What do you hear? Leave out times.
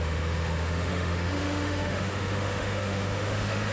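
New Holland T7040 tractor's six-cylinder diesel engine running steadily under load while pulling a reversible plough.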